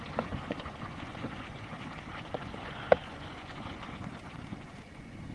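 Water poured from a plastic bottle into a pot of simmering vegetables on a portable gas cartridge stove, over the stove's steady burner hiss. A few small clicks, and one sharp click about three seconds in.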